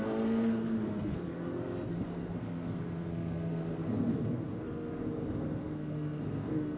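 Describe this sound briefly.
Mini JCW GP R53's supercharged 1.6-litre four-cylinder engine under way.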